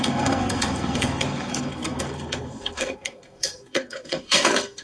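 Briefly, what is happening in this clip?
Irregular sharp clicks and snips of hand wiring work: wire-cutting pliers cutting and stripping insulation on wire, with wire and a plastic modular switchboard being handled.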